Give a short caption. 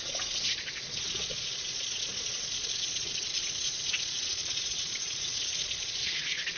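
Kitchen sink faucet running while hands are washed under it.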